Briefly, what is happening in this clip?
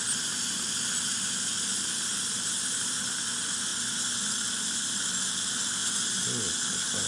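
Ultrasonic dental scaler with a PEEK plastic implant insert running against titanium implant abutments: a steady high-pitched whine with a hiss of spray and suction.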